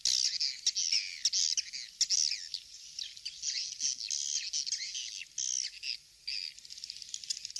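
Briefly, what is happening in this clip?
Swiftlets twittering: a dense, almost unbroken stream of rapid high chirps. This is a swiftlet lure-call recording of the kind played in swiftlet houses to draw the birds in to roost and nest.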